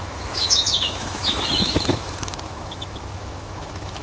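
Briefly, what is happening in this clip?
A redpoll bathing in a shallow pool, dipping and shaking water from its feathers.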